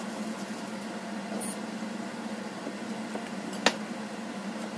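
Steady faint background hiss with one sharp tap on the cutting board about four seconds in.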